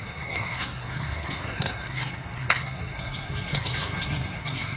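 Two sharp clinks of a metal spatula against a metal pot of fish curry, about two seconds in and a little under a second apart, over a steady low hum, with birds chirping faintly in the background.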